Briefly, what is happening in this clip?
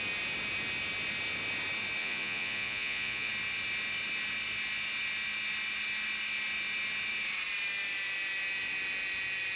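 Align T-Rex 450 Pro electric RC helicopter in flight, heard from a camera strapped under its body: a loud, steady high-pitched whine from the motor and drive, wavering slightly in pitch a few times.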